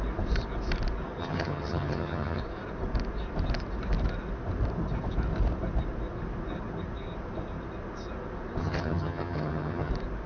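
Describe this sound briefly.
Steady road noise inside a moving car: tyres on asphalt and engine rumble at highway speed, with scattered small clicks or rattles.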